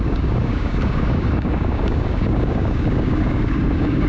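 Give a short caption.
Motorcycle engine running on the move, with heavy wind rumble on the microphone.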